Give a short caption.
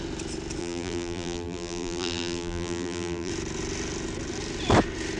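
A steady mechanical hum that holds one pitch throughout.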